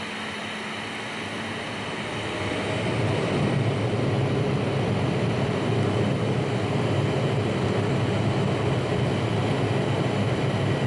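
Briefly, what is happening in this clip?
Cabin noise of an Embraer 175 taxiing: the steady rush of its GE CF34 turbofan engines with a faint whine.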